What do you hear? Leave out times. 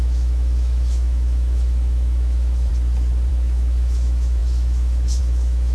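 A steady low hum.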